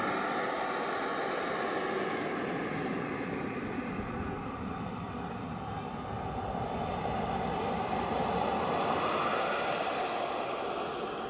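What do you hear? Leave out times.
Twin 120 N turbine engines of a CARF Su-27 model jet running loud and steady.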